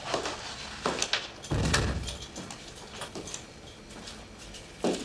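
Front door of an apartment pushed shut with a heavy thud about two seconds in, among lighter clicks and footsteps on a hard floor, with a sharper step or knock near the end.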